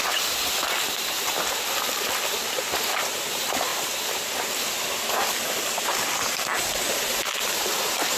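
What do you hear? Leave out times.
Shallow stream running over stones, a steady trickling hiss.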